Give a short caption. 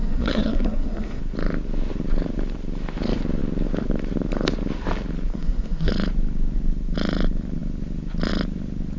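House cat purring.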